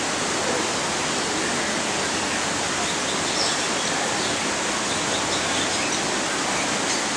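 A steady, even rushing noise that does not change. A few faint, short bird chirps come through about halfway and again near the end.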